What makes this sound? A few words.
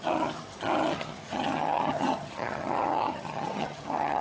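dog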